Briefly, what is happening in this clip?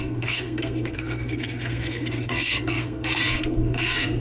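Two steel spatulas scraping, chopping and tapping against a stainless steel ice-cream-roll cold plate as they work a freezing liquid mixture, in quick, irregular strokes, over a steady low hum.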